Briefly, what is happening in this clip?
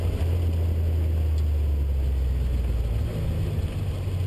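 Porsche 911's flat-six engine running at low revs while the car rolls slowly, heard from outside the cabin with wind and road noise.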